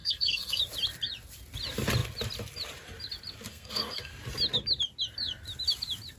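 Baby chicks peeping: rapid runs of short, high-pitched cheeps. One soft knock about two seconds in.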